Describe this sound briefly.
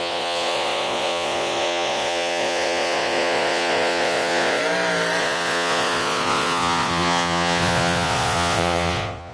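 Two modified four-wheel-drive pulling trucks run at full throttle one after the other, dragging a weight-transfer sled. The first.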